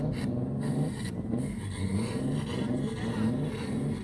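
Toyota 2JZ straight-six in a modified Datsun Z drag car running, its revs rising and falling gently every second or so.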